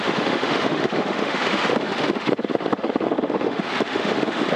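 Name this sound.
helicopter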